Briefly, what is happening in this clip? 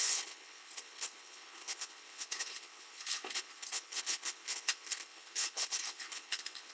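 Scattered light clicks, taps and small rattles of hardware being handled during PC assembly, irregular throughout.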